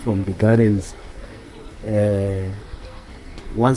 Sebungwe Primary School, Binga, Zimbabwe - Women in fishing and gardening
Mr Munenge welcomes and praises the work, which Zubo Trust has been doing to empower the women of this area through garden, fishing and fish farming projects.
Zubo Trust is a Women's organisation bringing women together for self-empowerment
24 May 2016